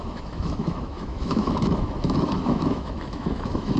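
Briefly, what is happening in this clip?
Risdon Euro Spring dog sled running over a snowy trail behind two dogs: runners scraping and hissing on the snow, with knocks and rattles from the sled and the dogs' footfalls.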